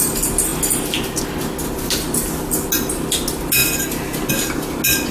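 Forks tapping and scraping on dinner plates during a meal: short, light clicks about once a second, over a steady low hum.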